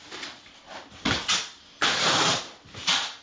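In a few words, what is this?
trowel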